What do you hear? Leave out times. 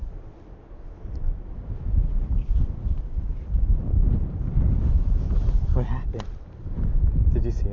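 Wind buffeting the microphone in gusts as a loud low rumble.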